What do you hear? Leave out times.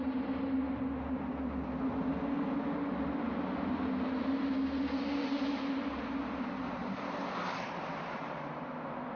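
Honda car engines running hard, echoing through a road tunnel as a steady loud drone.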